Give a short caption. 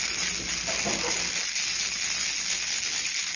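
Baby rattle with beads inside a clear plastic ring.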